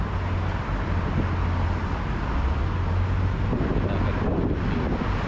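Road traffic on a busy multi-lane city street: a steady wash of car noise with a low rumble.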